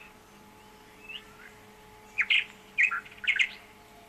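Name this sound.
songbird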